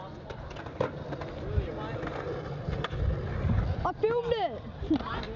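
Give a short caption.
Stunt scooter wheels rolling over skatepark concrete, with repeated clacks and knocks from the decks hitting the ground.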